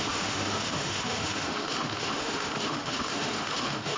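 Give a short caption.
Horizontal flow wrapping machine running, a steady mechanical clatter of many quick metallic clicks and clinks.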